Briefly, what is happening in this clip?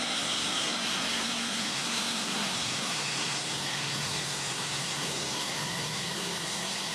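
Modified pulling tractor's engine running at full throttle under load as it drags a weight-transfer sled down the track.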